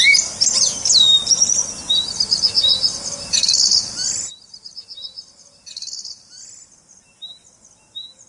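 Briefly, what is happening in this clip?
Birds chirping and whistling, many quick rising and falling calls over a steady background hiss.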